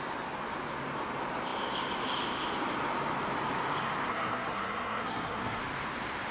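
A train passing: a steady rushing rumble, with a thin, high steady whine from about half a second in until near the end.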